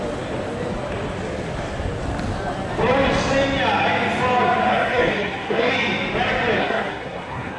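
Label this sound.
crowd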